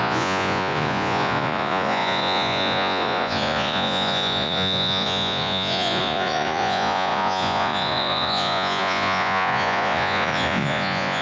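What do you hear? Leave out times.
Live basketball game sound echoing in a gym: a basketball bouncing on a hardwood court, sneakers giving short high squeaks, and indistinct shouts and chatter from players and onlookers.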